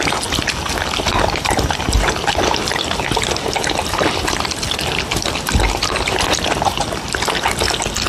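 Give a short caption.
Two dogs eating soupy food from wooden bowls close to the microphone: a continuous run of wet lapping, slurping and chewing smacks.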